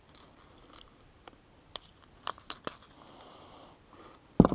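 Handling noise from landing a small bass in an aluminum boat: a few light clicks and taps, then one loud thump near the end.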